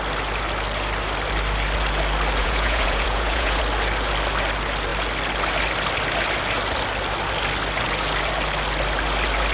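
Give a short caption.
Water from the Twyford Loo fountain display splashing and running in a steady rushing hiss, with a faint low hum underneath.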